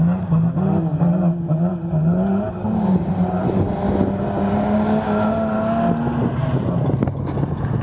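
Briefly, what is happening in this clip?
Engines of GAZ-51 race trucks revving hard, their pitch climbing and dropping again and again as they accelerate and lift around the course, with more than one engine heard at once.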